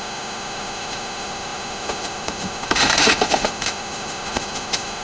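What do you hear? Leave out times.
Scrabbling and knocking of a cat and a pine marten on a feeding table as the cat pounces and the marten leaps away.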